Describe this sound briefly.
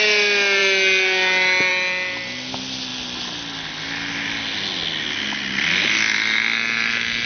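Radio-controlled model floatplane's motor and propeller running in flight, the pitch slowly rising and falling as it flies about.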